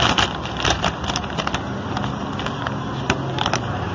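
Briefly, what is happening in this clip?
Thin clear plastic bag crinkling in the hands as it is gathered and bunched around a plant stem: faint scattered rustles.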